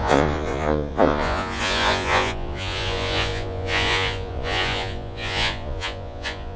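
Steel hand trowel scraping and packing stiff, coarse concrete along a form edge in repeated short strokes. A steady engine hum runs underneath.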